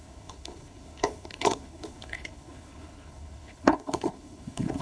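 A few sharp knocks and clicks of bottles and containers being handled and set down on a hard surface, the loudest about four seconds in.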